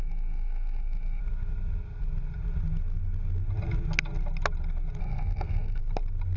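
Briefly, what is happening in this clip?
Land Rover Discovery 2 driving slowly over rough, stony off-road ground: a steady low rumble of engine and tyres.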